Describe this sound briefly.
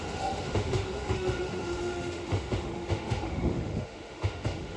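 Kintetsu Shimakaze limited-express train approaching and passing close by, its wheels clattering over the rail joints and points, with a faint whine that slowly falls in pitch.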